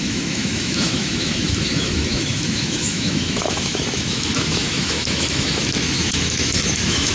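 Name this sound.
cooking fire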